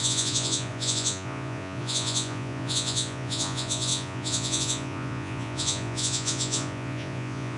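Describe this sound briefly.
Computer mouse scroll wheel ticking in a dozen or so short, rapid runs.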